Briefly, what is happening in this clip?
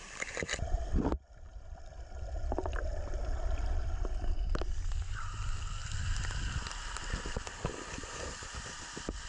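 Running water, a stream or waterfall, under a strong low rumble, with scattered sharp knocks.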